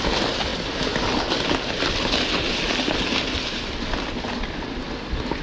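Mountain bike riding over rough ground: a steady hiss of tyres on gravel and dirt, with frequent small clicks and rattles from the bike.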